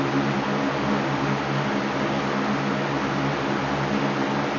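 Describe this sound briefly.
Large metal-caged Mastercraft fan running steadily: an even rush of air over a constant low hum from the motor and blades.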